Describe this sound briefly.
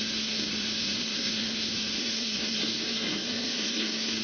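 A small engine running steadily at an unchanging speed, with a steady hum and a strong even hiss over it.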